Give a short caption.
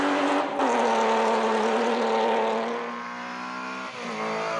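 Rally car engine revving hard, its pitch repeatedly climbing and dropping with gear changes and lifts off the throttle, through several cut-together clips.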